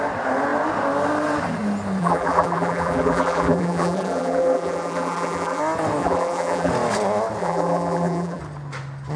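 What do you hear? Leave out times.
BMW E36 rally car's engine being driven hard past on a gravel stage.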